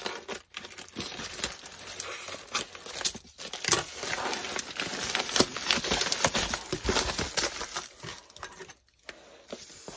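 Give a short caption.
A padded paper mailer being cut open with scissors and torn apart by hand: irregular crinkling and rustling of the paper with sharp snips and tearing, broken by a few short pauses.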